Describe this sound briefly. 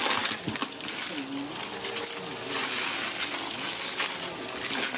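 Vacuum cleaner running over shag rugs, sucking up glitter, sequins and small hard debris that crackle and rattle through it in quick, uneven clicks over the steady rush of the suction and a faint motor whine.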